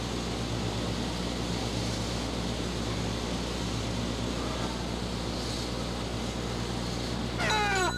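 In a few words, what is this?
hum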